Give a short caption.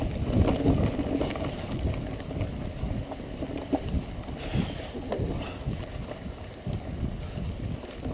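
Mountain bike rattling and its tyres rumbling over a rocky, leaf-strewn dirt trail on a fast descent, with wind buffeting the microphone.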